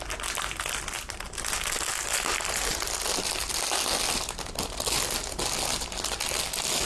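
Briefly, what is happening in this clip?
Small plastic bags of resin diamond-painting drills crinkling and rustling as they are gathered up and handled, with a few sharper clicks among the rustle.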